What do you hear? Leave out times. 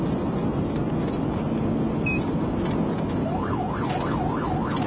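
Loud, steady wind and road noise inside a Florida Highway Patrol car travelling at over 100 mph and slowing.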